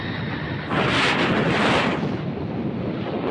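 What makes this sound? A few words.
wind noise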